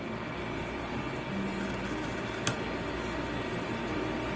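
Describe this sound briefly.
Small electric motor of a tumbler cup turner running with a steady low whir.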